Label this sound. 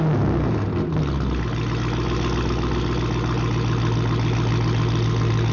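car engine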